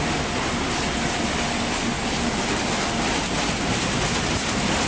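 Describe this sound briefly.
Garbage sorting line machinery running.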